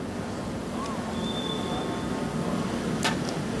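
A compound bow shot: a sharp crack as the arrow is released about three seconds in. A louder crack follows about two-thirds of a second later as the arrow strikes the target.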